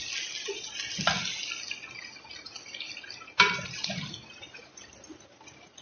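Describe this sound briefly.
Spatula stirring and tossing cooked macaroni in a metal pot.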